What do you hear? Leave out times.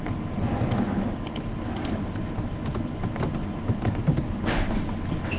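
Computer keyboard keystrokes and mouse clicks, quiet and irregular.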